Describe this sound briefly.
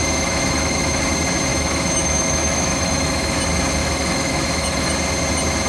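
Haas TL-3 CNC lathe spindle running unloaded at 1500 RPM with a steady whine.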